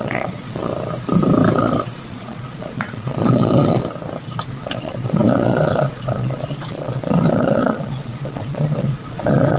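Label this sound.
cat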